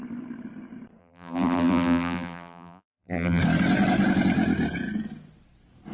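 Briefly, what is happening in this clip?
American bison bellowing: three low calls.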